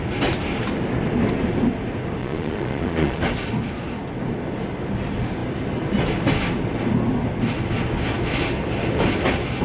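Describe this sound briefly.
Suburban passenger train running along the track, heard from inside its vestibule: a steady rumble of wheels on rails.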